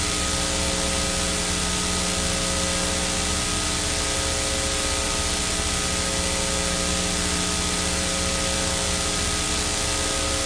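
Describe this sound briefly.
Steady electrical hum and hiss with no other sound: the noise floor of a silent home-movie transfer.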